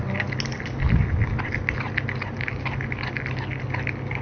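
A puppy chewing and biting into a raw pheasant, with many short, irregular chewing clicks. A steady low hum runs underneath.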